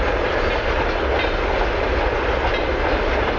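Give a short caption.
Freight train wagons (empty grain-container flats and tank cars) rolling past steadily, their wheels clattering over the rail joints in a continuous run of clicks.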